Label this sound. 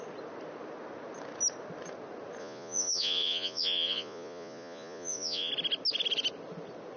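songbird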